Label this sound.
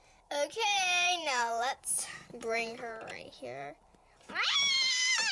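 human voice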